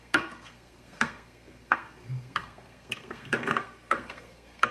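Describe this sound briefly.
Metal fork tapping and scraping against a plate while eating.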